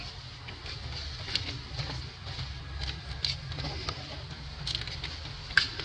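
Outdoor field ambience: a steady low rumble with a faint high hiss, and scattered short sharp clicks. The loudest click comes near the end.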